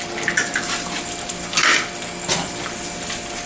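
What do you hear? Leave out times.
Eggs being cracked one at a time into a square nonstick pan of melted butter, frying with a faint crackling sizzle.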